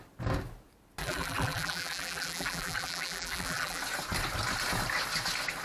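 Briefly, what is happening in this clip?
Kitchen tap water running into a plastic basin in a stainless steel sink while Korean melons are scrubbed by hand in it, with knocks of the fruit against the basin.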